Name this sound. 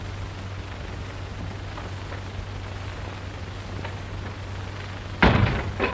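thumps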